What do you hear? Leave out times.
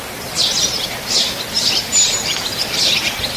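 Small songbirds calling.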